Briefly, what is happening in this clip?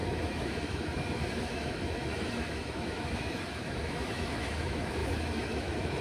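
Freight train of covered hopper cars rolling past close by: a steady rumble and clatter of steel wheels on the rails, swelling slightly now and then as cars go by.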